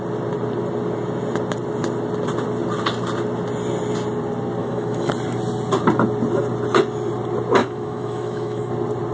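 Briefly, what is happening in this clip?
Steady electrical hum of an aquarium filter running.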